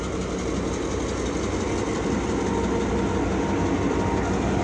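Stone Mountain Railroad diesel locomotive 6143 passing close by, its engine running steadily along with the noise of the train rolling, growing a little louder about halfway through.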